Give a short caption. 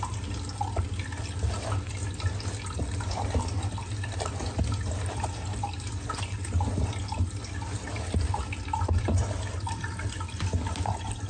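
Hand kneading moist, crumbly dough in an enamel bowl: a steady squishing and crumbling with many small irregular crackles.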